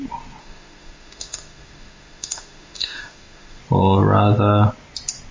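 A handful of sharp computer-mouse clicks, spaced irregularly. About four seconds in, a man hums a held "mm" for about a second, louder than the clicks.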